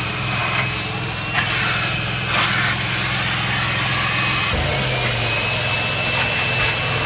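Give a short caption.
A machine's motor running steadily with a high whine.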